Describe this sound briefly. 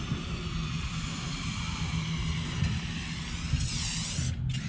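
Aerosol spray can hissing as it sprays a trailer wheel.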